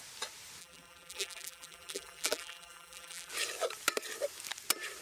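Sliced onions and green chillies with spice powders frying in oil in a stainless steel pot, sizzling steadily. A steel spoon stirs them, scraping and clinking against the pot, with the clinks coming more often from about a second in.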